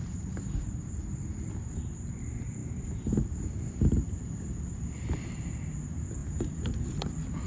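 Hands handling a kayak seat's aluminium frame and webbing strap on the inflatable hull: two soft knocks about two and a half and three and a half seconds in and a few small clicks, over a steady high-pitched whine and low rumble.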